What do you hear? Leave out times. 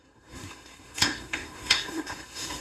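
Yato YT-17311 3-tonne steel jack stand being lifted from its cardboard box and handled: metal clanks and clinks, some ringing briefly, with the locking pin's chain jingling, mixed with bursts of cardboard and plastic-wrap rustling.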